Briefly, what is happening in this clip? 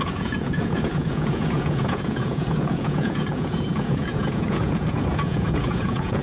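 Scale-model steam traction engine driving along a road: a steady, fast mechanical clatter from its running motion and straked steel wheels.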